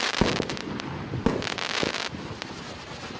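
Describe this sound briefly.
Magnum Radiant Spirals, a Category 2 consumer firework, firing.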